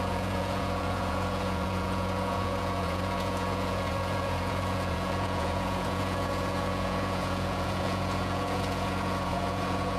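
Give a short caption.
Massey Ferguson 235 tractor's three-cylinder diesel running steadily under load, driving an Agrimaster XB 150 flail mower through the PTO as it mulches thick grass.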